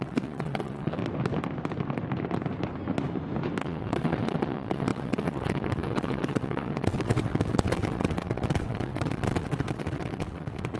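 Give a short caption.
Large aerial fireworks display: a continuous barrage of shell bursts and crackling.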